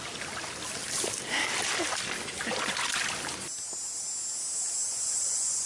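Rubber wader boots sloshing and splashing through shallow river water, one uneven stride after another. About three and a half seconds in the sound cuts off suddenly to a faint, steady high hiss.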